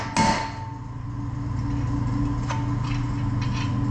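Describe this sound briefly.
Hammer driving a punch against the rotor's speed nuts to break them off the wheel studs.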